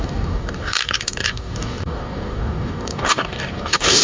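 Crinkly plastic candy wrapper being handled and torn open, in clusters of short crackles about a second in and again briefly near the end.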